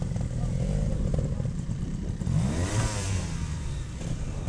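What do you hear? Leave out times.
Trials motorcycle engines ticking over with a steady low rumble. Short throttle blips rise sharply in pitch several times.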